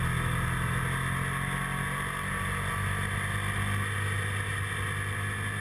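Motorcycle engine running with a steady low drone under wind rush, heard from a camera mounted on the bike, growing gradually quieter toward the end.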